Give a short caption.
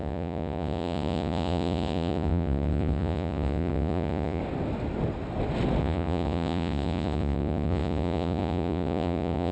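Wind buffeting the microphone of a GoPro on a paraglider in flight: a loud, low rumble that swells and eases with the airflow.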